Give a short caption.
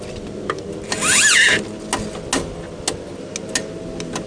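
Cordless drill run in four short bursts, its motor pitch rising and falling with each squeeze of the trigger, with scattered light clicks and taps between the bursts.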